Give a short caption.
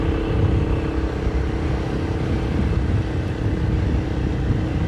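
Motorcycle engine running at a steady pitch while riding along a road, under a heavy low rumble of wind on the microphone.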